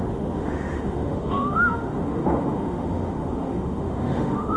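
A bird gives a short whistled note that rises and then falls, twice, about three seconds apart, over steady outdoor background noise. A single click comes about halfway.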